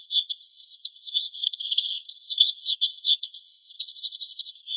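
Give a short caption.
Songbirds chirping and whistling in a busy chorus of short notes and rising whistles, with a couple of quick rattling trills.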